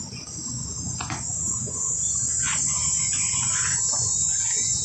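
Insects calling in a steady, high-pitched chorus that grows louder about two seconds in, with a few short faint chirps over it and a low rumble underneath.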